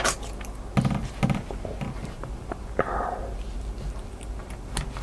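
A few light clicks and taps from handling a micro quadcopter and pulling apart its battery plug; no motors are running.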